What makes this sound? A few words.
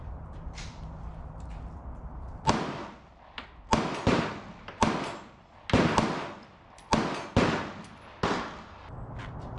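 pistol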